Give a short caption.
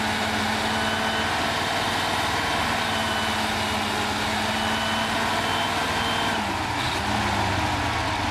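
Ford FW-60 articulated four-wheel-drive tractor's diesel engine running steadily under load as it tows a red silage trailer through mud. A high whine rides over the engine, and the engine's pitch shifts a couple of times.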